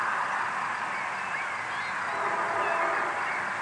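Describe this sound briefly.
A flock of geese honking: a continuous chorus of overlapping calls that slowly grows louder.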